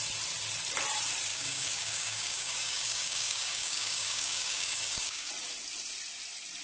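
Hot mustard oil sizzling in a kadai as mushroom pieces fry, a steady hiss. A light click comes about a second in, and near five seconds in a low hum stops and the sizzle drops quieter.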